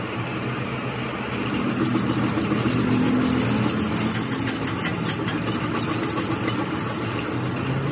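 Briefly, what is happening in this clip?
Metal lathe running steadily as its cutting tool turns a steel shaft: a continuous mechanical machine noise, dipping briefly a couple of times.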